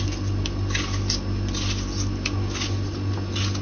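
Kitchen knife cutting through a hand-held tomato in a series of short, irregular strokes, wet chunks dropping into a bowl of raw mutton, over a steady low hum.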